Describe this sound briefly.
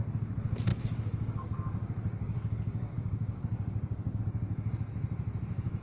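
Motorcycle engine running at low speed and idling in slow traffic.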